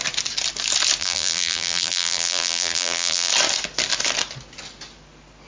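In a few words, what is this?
pack wrapper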